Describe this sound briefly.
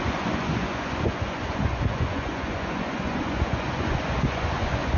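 Surf washing up onto a sandy beach.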